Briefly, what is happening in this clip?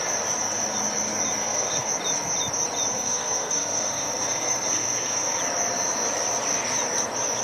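Insects trilling steadily at a high pitch, a fast, unbroken pulsing buzz.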